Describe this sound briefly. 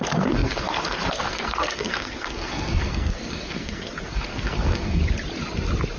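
Water sloshing and swirling in a plastic gold pan as sand and gravel are washed out in a shallow stream.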